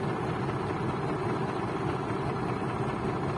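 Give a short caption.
Shacman tractor head's diesel engine idling steadily, heard up close in the engine bay.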